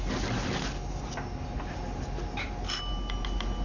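A small bell rings once, a bright ding about three seconds in that fades within a second, over steady kitchen room tone. In the first second there are a few soft pats, as floury hands are brushed off.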